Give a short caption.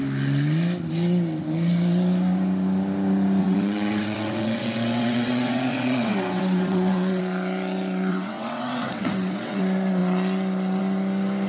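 1999 Jeep Cherokee's engine revving hard and easing off over and over, its pitch climbing and dropping as the throttle is worked through the course.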